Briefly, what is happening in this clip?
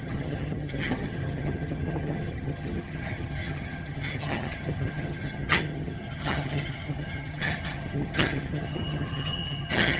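Empty freight wagons of a train, ballast hoppers and coal wagons, rolling slowly around a curve.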